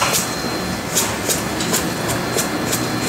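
Salt grains being sprinkled onto cut kamangeg root pieces in a pot, making faint, irregular light ticks over a low background hiss.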